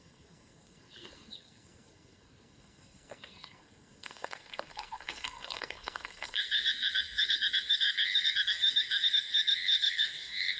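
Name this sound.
frogs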